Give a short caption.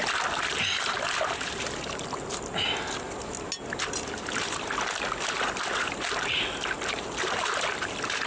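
Hands washing raw squid in shallow river water: splashing and sloshing in irregular bursts.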